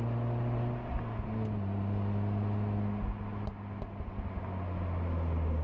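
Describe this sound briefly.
Exhaust note of a 2005 Mini Cooper S (R53) supercharged 1.6-litre four-cylinder, heard close to its centre dual tailpipes while driving.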